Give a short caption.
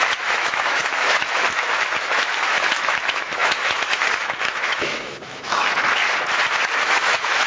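Audience applauding.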